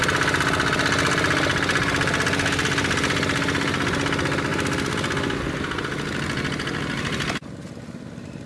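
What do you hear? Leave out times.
Single-cylinder diesel engines of two-wheel walking tractors running steadily under load, pulling loaded trailers through paddy mud.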